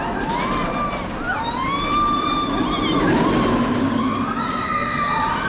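Riders screaming on a B&M floorless steel roller coaster as the train passes, many overlapping screams rising and falling in pitch, over the low roar of the train running on the track.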